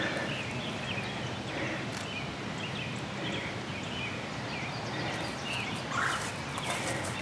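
Woodland ambience: a steady background hiss with short bird chirps scattered throughout.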